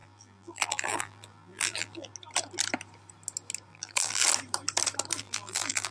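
Plastic packet of soft modelling clay crinkling and rustling as it is handled and shaken, in irregular crackles that get louder and busier about three and a half seconds in.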